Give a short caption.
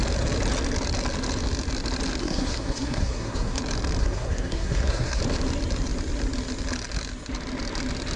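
Steady rush of wind and tyre noise from an Ibis Ripmo mountain bike ridden along a dirt trail, picked up by a camera on the rider or bike.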